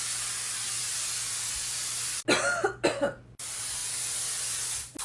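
Febreze aerosol air-freshener can sprayed in two long, steady hissing bursts, the first lasting about two and a half seconds. Between them comes a short fit of coughing, and a few short coughs follow near the end.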